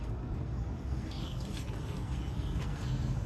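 Steady low background rumble, with two faint short high chirps, one just after the start and one about a second in.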